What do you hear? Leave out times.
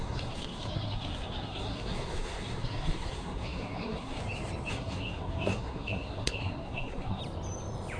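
Several birds singing and chirping, many short repeated calls, over a steady low background rumble.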